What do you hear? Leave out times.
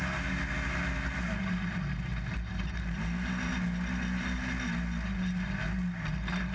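Polaris RZR 1000 XP side-by-side's twin-cylinder engine under race throttle.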